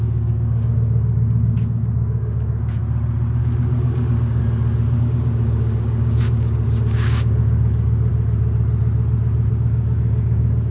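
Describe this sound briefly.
BMW M6's 5.0-litre V10 engine idling steadily, a deep even hum with no revving.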